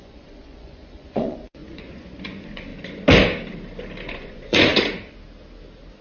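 Two loud sudden bangs about a second and a half apart, each dying away over about half a second, after a softer knock, over a steady hiss.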